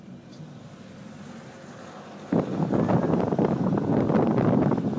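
A low car-cabin rumble while driving slowly, then about halfway through a sudden loud rush of wind buffeting the microphone at the car's open window, fluttering and gusty.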